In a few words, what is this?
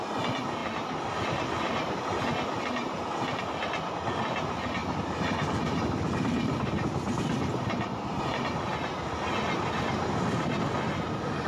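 passing train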